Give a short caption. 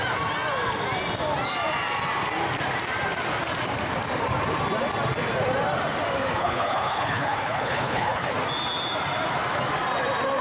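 Din of a large indoor volleyball hall: volleyballs thudding on the courts amid steady overlapping chatter and players' shouts. A few brief high-pitched tones ring out now and then.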